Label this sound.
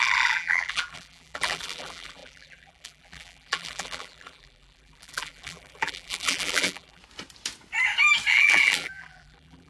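rooster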